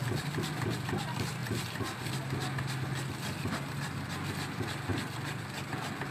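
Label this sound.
vegetable slicer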